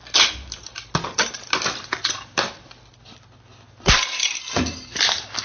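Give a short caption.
Heavy leather boots with spurs stomping and grinding the debris of a smashed tube radio on a concrete floor: irregular crunches, scrapes and metallic clinks of plastic, wood and metal pieces.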